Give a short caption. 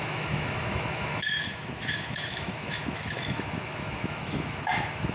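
Hard objects clinking.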